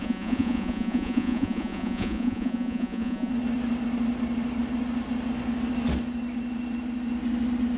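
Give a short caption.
Heavy fire-rescue truck's diesel engine running in a steady, loud drone.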